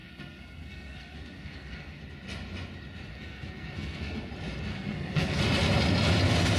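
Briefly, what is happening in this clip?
Freight train of covered hopper wagons rolling past on the rails behind a Siemens Smartron electric locomotive, the wheels and wagons rattling.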